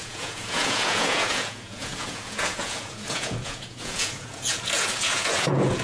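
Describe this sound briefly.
Plastic stretch wrap and foam packing sheets being cut and pulled off a boxed machine, crinkling and rustling in irregular bursts.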